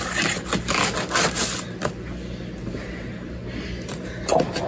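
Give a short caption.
Knife scoring the packing tape on a cardboard box, with the box handled.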